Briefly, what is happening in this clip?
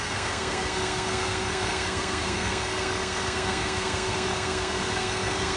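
Indesit washing machine on spin, its motor giving a steady whine as the drum turns.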